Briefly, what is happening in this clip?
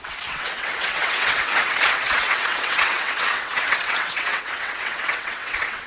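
Audience applauding.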